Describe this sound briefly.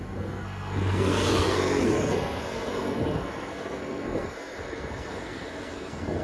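A motor scooter overtaking close alongside.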